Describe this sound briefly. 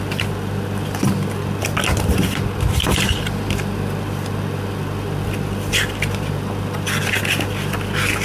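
A paper CD booklet and a plastic jewel case being handled: papery rustling and scraping as pages are turned, with scattered sharp clicks and taps.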